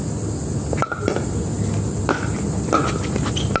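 Pickleball rally: paddles hitting a plastic pickleball, with a sharp hollow pop about a second in and about five more over the next few seconds, each with a short ring after it.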